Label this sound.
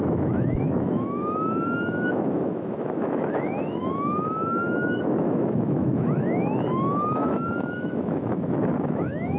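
siren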